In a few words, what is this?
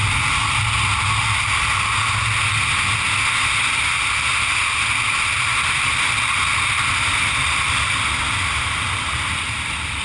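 wind noise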